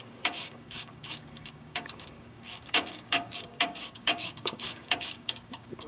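Quarter-inch ratchet clicking in short irregular runs as it backs out the small lock bolt that holds the differential's cross pin; the bolt is unthreading freely rather than breaking.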